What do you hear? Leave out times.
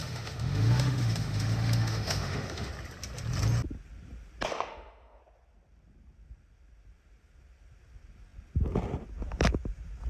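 Pickup truck engine pulling slowly over a rutted dirt trail.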